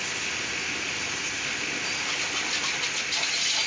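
High-pressure water jet spraying onto a motorcycle's front wheel and forks: a steady hiss of spray and splashing.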